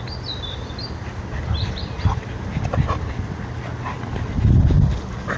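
Two pit bull–type dogs playing tug-of-war over a toy: quiet panting and scuffling, with a short low rumble about four and a half seconds in.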